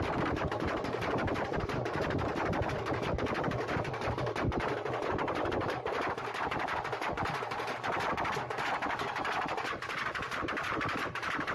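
Deewari dance drumming: a drum beaten in fast, unbroken rolls of sharp strokes, loud and dense throughout.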